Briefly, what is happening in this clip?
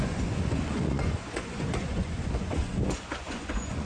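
Steel heavyweight passenger cars rolling slowly past close by: a low rumble of the trucks with sharp, irregular clicks as the wheels cross rail joints.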